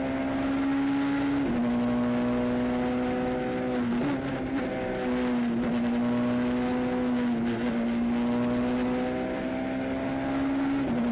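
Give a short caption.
Peugeot 207 S2000 rally car's naturally aspirated 2.0-litre four-cylinder engine, heard from inside the cabin, running hard at high revs.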